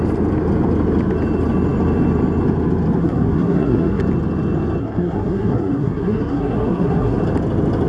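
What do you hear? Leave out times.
Caterpillar D9H crawler dozer's diesel engine running steadily, heard close up beside the machine.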